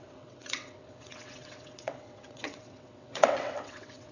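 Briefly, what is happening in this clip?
Washed raw beef chunks being tipped and pushed by hand from a metal bowl into a small pressure cooker: a few wet knocks and plops.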